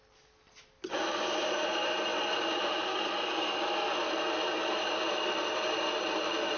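Electric espresso grinder with a built-in dosing scale, switched on about half a second in, running steadily with a motor whine as it grinds coffee beans, set fine for espresso, into a metal dosing cup.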